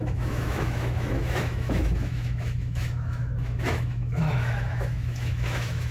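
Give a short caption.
Light handling noises in a small room.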